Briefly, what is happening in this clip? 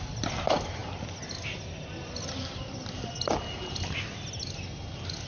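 Cricket bat hitting a ball for catching practice.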